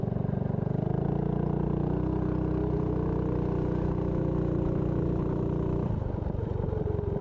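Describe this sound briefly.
Doodlebug mini bike's small single-cylinder engine running under load on a ride, its pitch climbing as it accelerates and dropping back when the throttle is eased, several times over.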